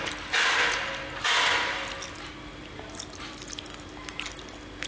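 Sharp bangs from construction work next door, three loud strikes about a second apart, each fading away slowly, then a quieter stretch with faint stirring in a frying pan and one weaker bang near the end.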